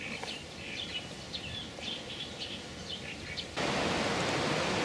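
Small birds chirping and twittering over a quiet outdoor background. About three and a half seconds in, a louder steady hiss starts abruptly and covers them.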